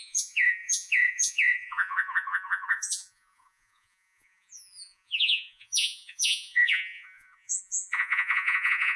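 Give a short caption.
Thrush nightingale singing: phrases of rapidly repeated whistles and sharp clicking notes, broken by short pauses.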